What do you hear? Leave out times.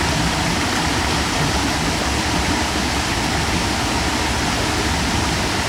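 Small waterfall pouring over a rock ledge into a shallow stream pool: a steady, unbroken rush of falling and splashing water.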